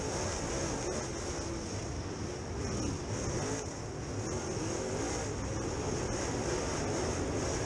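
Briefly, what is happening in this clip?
Dirt Super Late Model's V8 racing engine running hard, heard from inside the cockpit, its pitch rising and falling slightly as it works through the laps, with a steady high hiss over it.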